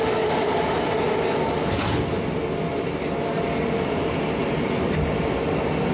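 R160 subway car's doors sliding shut, ending in a sharp slam about two seconds in, over the standing car's steady hum.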